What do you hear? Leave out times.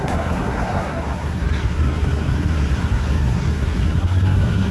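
Downtown street traffic: cars driving past with a steady low rumble and tyre noise.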